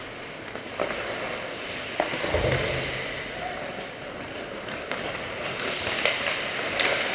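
Ice hockey game heard from the players' bench in an indoor rink: a steady hiss of skates on ice with a few sharp stick-and-puck clacks and faint voices around the rink.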